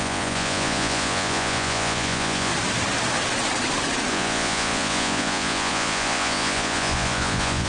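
Steady rush of flowing river water, an even hiss with no clear separate splashes. Low rumbles begin near the end.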